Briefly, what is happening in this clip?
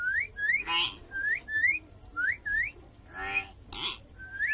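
Clear whistling.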